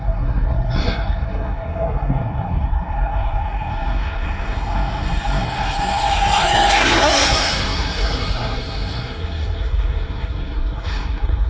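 Whine of a Freewing L-39 RC jet's electric ducted fan as it flies past: a steady whine climbs slowly in pitch, is loudest about six and a half seconds in, then drops in pitch as the jet passes and moves away. A low wind rumble on the microphone lies underneath.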